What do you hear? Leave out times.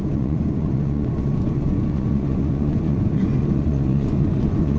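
Cabin noise inside an Airbus A330-243 taxiing, its Rolls-Royce Trent 700 jet engines running.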